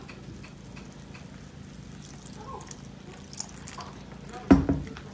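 Wire whisk faintly ticking and scraping against a glass bowl while stirring thick gram-flour batter as water is poured in, with one loud thump about four and a half seconds in.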